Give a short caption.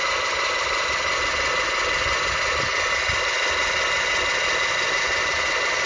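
Electric car jack's motor running steadily with a whine as the jack lowers the car.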